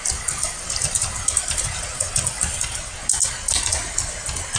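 Typing on a computer keyboard: a run of irregular keystroke clicks, with a few louder strokes about three and a half seconds in.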